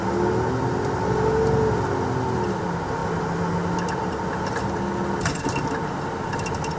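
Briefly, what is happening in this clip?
Bus diesel engine and air compressor heard from inside the bus, the engine pitch rising and falling as it pulls away and eases off, with a steady whine throughout.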